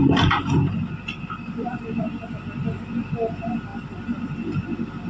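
JCB digger's diesel engine running steadily while it works, with a loud clatter of rock being struck about half a second in.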